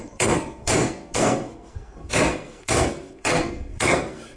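Hammer blows on a socket, driving the old rear wheel bearing's outer race out of a Nissan Micra K12 brake drum: about nine hard metal strikes, roughly two a second, each ringing briefly, with a pause of about a second near the middle.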